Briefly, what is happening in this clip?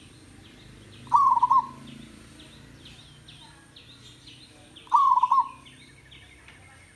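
Zebra dove cooing.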